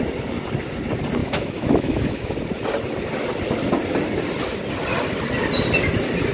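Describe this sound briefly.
Freight train of flat and covered wagons rolling slowly past behind an electric locomotive, with wheels clattering over the rail joints.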